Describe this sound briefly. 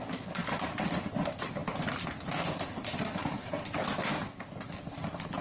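Large plastic dog food bag crinkling and rustling in irregular crackling bursts as a dog rummages inside it with its head buried, louder surges coming with its bigger shoves.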